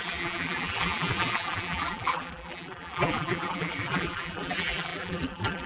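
Ice hockey skate blades scraping and carving on the ice, with sharp clacks of sticks and puck; the loudest clack comes about two seconds in, another a second later.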